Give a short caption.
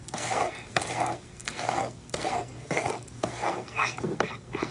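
Hair being brushed.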